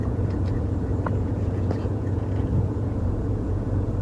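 Steady low hum inside a stationary car's cabin, the engine idling. A faint short chirp sounds about a second in.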